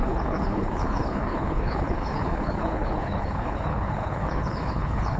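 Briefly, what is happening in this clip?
Steady low rumble of a distant SJ class B steam locomotive and its train approaching, with small birds chirping in short falling notes now and then above it.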